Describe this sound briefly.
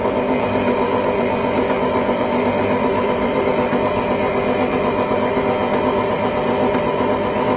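Khind SM506P stand mixer's motor running with its beater in an empty bowl: a steady mechanical whine and hum.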